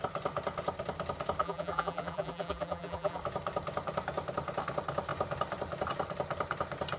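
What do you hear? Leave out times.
Wilesco D15 toy steam engine running steadily with a fast, even beat as it drives a tin toy ferris wheel through its drive. A few sharp clicks stand out above the running.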